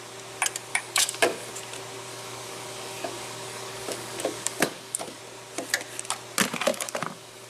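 Sharp clicks and light knocks of hand tools worked at a spark plug hole, as the plug is tried and won't thread in. They come in scattered ones and twos, then a quick cluster about six and a half seconds in. A steady hum runs underneath.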